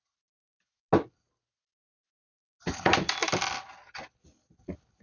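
Small metal hardware, a screw and screwdriver, clinking and rattling against each other and the tabletop as the screw is picked up and started: one sharp click about a second in, a clattering rattle with a high ringing note around three seconds in, then a few light taps.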